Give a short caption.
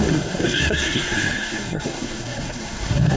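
Scuba diver breathing through a regulator, heard underwater.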